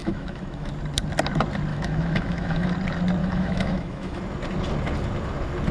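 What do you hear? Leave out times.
Gravel bike riding over rough off-road ground.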